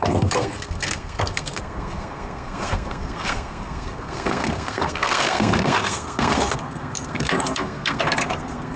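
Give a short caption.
Fishing tackle being handled.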